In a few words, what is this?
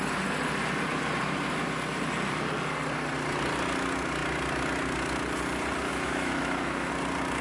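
snowblower engine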